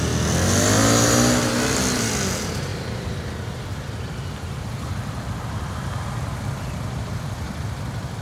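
Motorcycle engine revving up and back down about half a second in, then a steady low rumble of motorcycle engines running at low speed.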